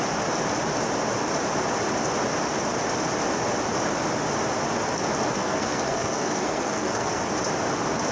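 Heavy thunderstorm rain falling steadily: an even, unbroken hiss of downpour with no distinct drops or thunderclaps standing out.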